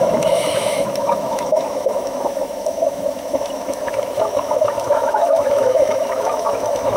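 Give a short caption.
Underwater sound of a scuba diver breathing through a regulator.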